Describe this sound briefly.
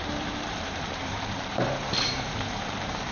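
Pork and sauce sizzling steadily in a clay pot on the heat, with a few sharp taps spread through.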